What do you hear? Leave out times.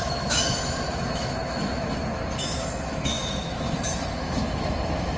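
Norfolk Southern SD70ACe diesel-electric locomotive, with a Union Pacific unit trailing, approaching and passing close by: the engine drone grows steadily louder as it nears.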